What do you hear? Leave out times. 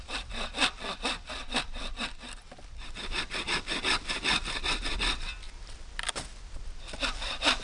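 Wooden-framed bucksaw cutting through fallen branches with fast back-and-forth strokes, in several bouts with short pauses between.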